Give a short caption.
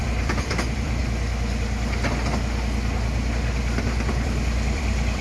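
A miniature-railway diesel locomotive, the ex-Fairbourne Railway no. 15, running steadily as it hauls the train, heard from an open carriage. The carriage rolls along the rails with scattered light clicks and rattles.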